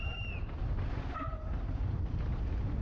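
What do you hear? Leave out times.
Wind rumbling on the on-board camera's microphone as a downhill mountain bike is ridden fast down a dry dirt course.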